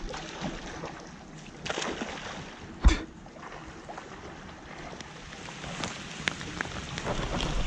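River water running, with one sharp knock about three seconds in and a few lighter clicks near the end.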